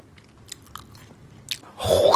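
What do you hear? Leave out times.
A person chewing a mouthful of pancake, with faint wet mouth clicks.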